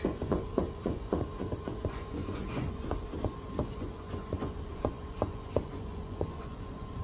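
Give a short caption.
Chinese cleaver slicing bitter gourd on a plastic cutting board.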